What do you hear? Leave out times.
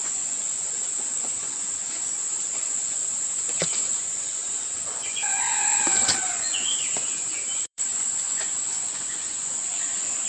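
Steady, high-pitched chorus of insects.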